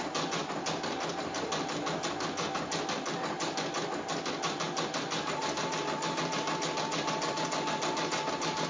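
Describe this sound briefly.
Computerized home embroidery machine stitching a design.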